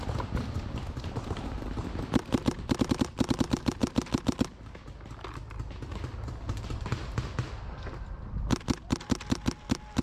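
Paintball markers firing rapid strings of shots, about eight to ten pops a second: one string lasting a couple of seconds, a pause, then another near the end.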